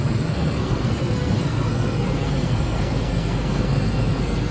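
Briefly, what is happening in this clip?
Steady, loud drone of workshop machinery at a glass cutting table, with a few sharp snaps.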